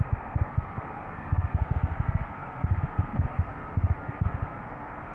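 Wind gusts buffeting a phone's microphone: irregular clusters of low rumbling thumps, with a last single thump near the end, over a steady background hiss.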